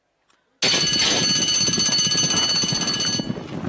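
Racetrack starting-gate bell ringing loudly for about two and a half seconds, starting suddenly as the gates open, over the clatter of the gates and the horses' hooves breaking from the stalls.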